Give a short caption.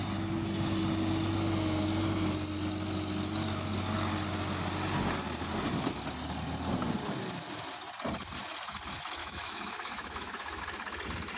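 Sonalika DI-50 RX tractor's diesel engine running under load as the tractor climbs out of a field with its front wheels lifting.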